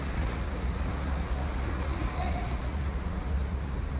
XingYa Park, Taipei City - in the Park
Holiday in the Park, Sitting in the park, Traffic Sound, Birds sound, Children and parents playing badminton
Please turn up the volume a little. Binaural recordings, Sony PCM D100+ Soundman OKM II